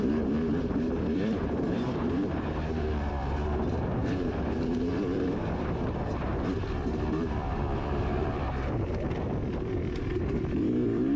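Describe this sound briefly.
2016 Yamaha YZ250X single-cylinder two-stroke dirt bike engine, revving up and down constantly as it is ridden hard over a rough off-road course, with frequent short knocks and rattles.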